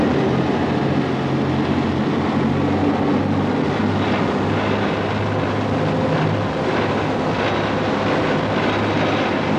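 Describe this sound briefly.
Small rescue boat's engine running steadily under way, mixed with wind and rushing water.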